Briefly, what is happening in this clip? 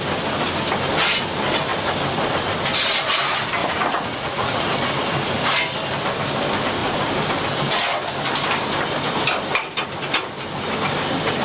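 BR Standard Class 2 2-6-0 steam locomotive 78022, fitted with a Giesl ejector, heard from the footplate while running: a continuous din of exhaust, steam hiss and the clatter of wheels on rail joints.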